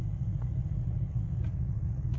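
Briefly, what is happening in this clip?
Car engine idling steadily, a low hum heard from inside the cabin, with two abrupt changes in level where the recording cuts.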